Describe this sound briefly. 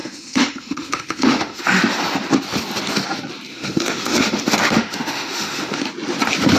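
A cardboard shipping box being handled and opened: continuous irregular rustling, scraping and crinkling of cardboard and packing, with scattered small knocks.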